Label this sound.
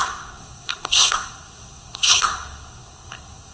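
damper cartridge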